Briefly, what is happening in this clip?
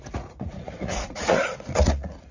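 A cardboard box handled and turned over close to the microphone: irregular knocks and thumps, with cardboard scraping and rustling in between.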